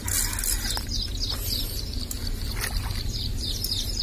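Small birds chirping faintly, many short quick falling chirps high in pitch, over a low steady rumble.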